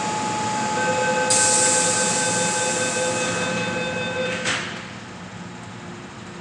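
Door-closing warning on an MTR M-train and its platform screen doors: a steady beeping tone held for about four seconds, then the doors shut with a clunk about four and a half seconds in. Under it runs the standing train's steady hum.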